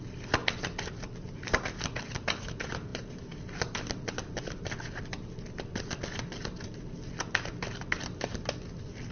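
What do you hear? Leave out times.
Tarot deck being shuffled by hand.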